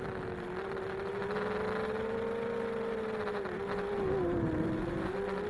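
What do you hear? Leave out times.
Whine of a 250-size FPV quadcopter's four RCX H1806 2400kv brushless motors spinning Gemfan 5x3 props, heard from the onboard camera over rushing air.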